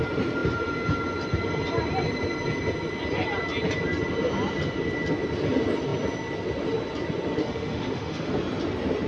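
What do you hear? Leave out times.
Indian Railways AC three-tier passenger coaches rolling past at moderate speed: a continuous rumble of steel wheels on the rails, with thin high wheel squeals that come and go.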